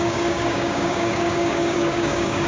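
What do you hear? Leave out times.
Fried snack (bugle chip) processing line machinery running: a steady motor hum with a constant mid-pitched tone over a dense whirring noise, unchanging throughout.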